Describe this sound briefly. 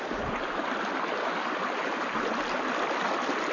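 Small shallow creek running, a steady babbling water sound.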